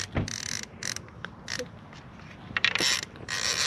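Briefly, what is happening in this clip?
Fishing reel clicking and whirring in spurts as a hooked carp is fought.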